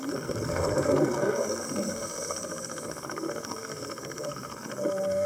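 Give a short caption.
Underwater sound of a scuba diver breathing through a regulator.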